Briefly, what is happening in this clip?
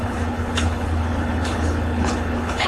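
A steady low hum with a few light, scattered taps from hands shaping pieces of bread dough on a wooden cutting board.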